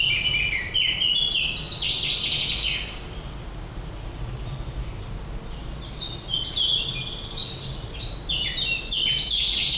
Planina Razor, Tolmin, Slovenia - Birds in forest
Birds in forest.
lom Uši Pro, MixPreII